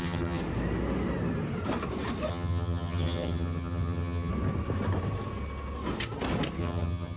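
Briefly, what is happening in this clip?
CNG Autocar ACX automated side-loader garbage truck running at the curb while its hydraulic arm grabs, lifts and dumps wheeled carts: a low engine rumble that swells as the engine revs to drive the hydraulics.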